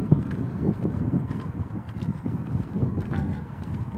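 Footsteps on dirt and dry weeds, with irregular low thumps and rustling from the handheld phone moving as he walks.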